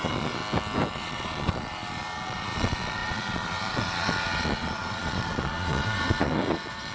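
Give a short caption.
Two-stroke 50cc scooter engines running hard at high revs with a steady, buzzing drone. One is a Yamaha Neos running without an exhaust pipe.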